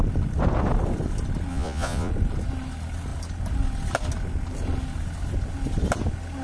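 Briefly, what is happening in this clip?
Takeuchi TB216 mini digger's diesel engine running under load.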